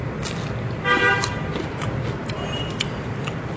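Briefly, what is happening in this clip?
Eating by hand: fingers working rice on a plate and chewing, with small scattered clicks over a steady low background noise.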